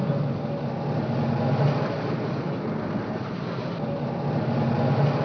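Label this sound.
car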